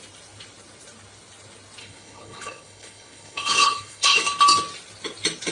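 A metal utensil clinking and scraping against an aluminium cooking pot, in a burst of about a second and a half starting a little past halfway, with a ringing metallic tone.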